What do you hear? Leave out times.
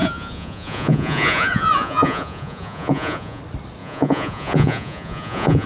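Large kitchen knife slicing a tomato on a wooden cutting board.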